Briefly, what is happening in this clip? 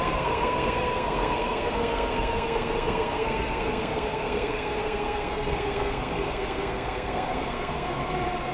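Washington Metro 7000-series subway car heard from inside, running through a tunnel with a steady rumble. Its motor whine falls slowly in pitch and the whole sound gets gradually quieter as the train slows into a station.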